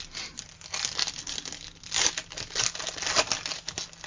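Foil wrapper of a Topps Chrome baseball-card pack crinkling and tearing as it is ripped open by hand: a run of crackly rustles, loudest a little past the middle.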